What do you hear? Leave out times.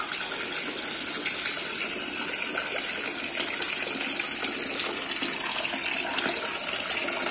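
Small garden water fountain: water pouring steadily from a clay pot spout into a basin below, recirculated by a small submersible pump.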